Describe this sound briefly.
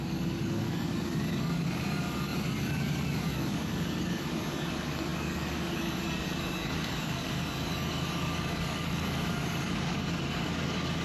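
Voith DIWA automatic transmission of a MAN Lion's Classic CNG city bus whining over the engine's low running sound, heard from inside the bus. The whine falls in pitch, holds level.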